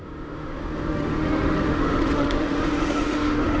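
Aprilia RS 125's single-cylinder four-stroke engine running at a steady road speed, a steady drone with wind rushing on the microphone.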